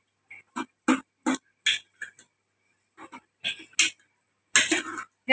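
A steel spoon stirring in a stainless-steel pot of curry, clinking against the pot in about nine short, irregular knocks with silences between.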